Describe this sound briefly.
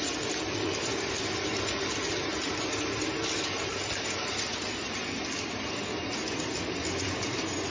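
Automatic spiral stone bead milling machine running: a steady mechanical noise with a dense clatter of many small clicks as stone beads are ground between its diamond plates and spill out.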